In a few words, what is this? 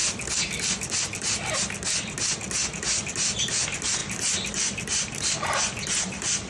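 spray bottle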